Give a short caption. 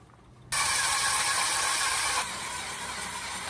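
Powered ice auger drilling a fishing hole through lake ice.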